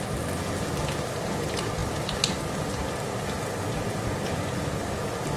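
Onion rings frying in olive oil in a nonstick frying pan, a steady crackling sizzle, with one sharp tick about two seconds in.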